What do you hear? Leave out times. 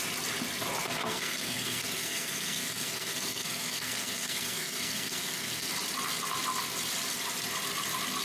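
Bathroom sink tap running steadily.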